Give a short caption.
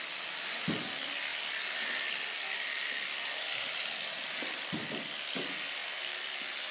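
Electric shearing handpiece running steadily as it clips through alpaca fleece, a constant hissing whir.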